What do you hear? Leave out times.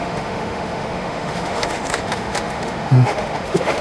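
Metal clinks, taps and light scrapes as the sheet-metal covers of a Hewlett-Packard amplifier cabinet are fitted onto its aluminium frame and screwed down with a screwdriver.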